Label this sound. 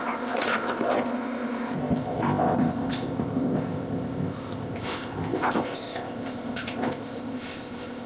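microwave oven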